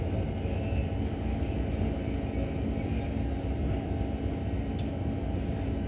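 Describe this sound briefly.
Steady low drone of a vessel's engine running.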